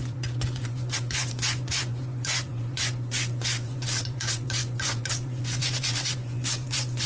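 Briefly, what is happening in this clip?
Paper towel rubbed in quick strokes over wooden earring blanks scorched by torch paste, wiping off the charred residue; the rubbing comes in spells of rapid strokes with short pauses between. A steady low hum runs underneath.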